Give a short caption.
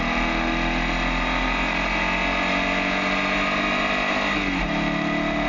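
Formula First race car's air-cooled Volkswagen flat-four engine at full throttle, heard from the cockpit.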